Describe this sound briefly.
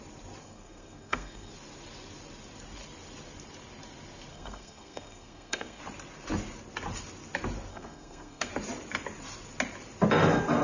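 Chopped vegetables frying in oil in a terracotta pot, a steady sizzle, with a wooden spoon scraping and knocking against the pot.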